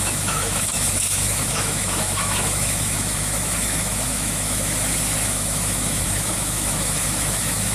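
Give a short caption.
New Holland Kobelco E50.2C crawler excavator's diesel engine running steadily, over the rush of stream water pouring through a breached beaver dam. A few sharp knocks or cracks are heard now and then.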